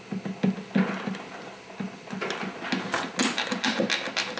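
Light metallic clicks and knocks as the loosened aluminium clutch cover of a Yamaha YZF600 engine is wiggled loose on its cap head bolts, a few at first and a quicker run of them in the second half.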